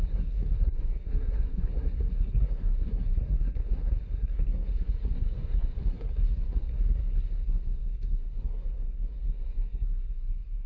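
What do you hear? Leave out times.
Riding sound of a 2014 Honda NC750S motorcycle on the move: heavy wind rumble on the camera microphone over the parallel-twin engine.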